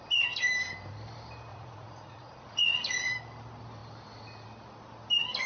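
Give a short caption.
Blue jay calling.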